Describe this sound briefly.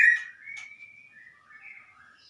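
A laughingthrush (poksay) singing two loud runs of rich whistled notes, each note slurring sharply downward.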